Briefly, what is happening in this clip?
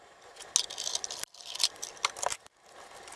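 Hands handling cardstock and a die on a plastic die-cutting platform.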